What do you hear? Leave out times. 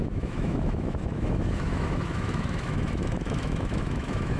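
Motorcycle engine running steadily while the bike rides along a dirt track, heard from on the bike itself.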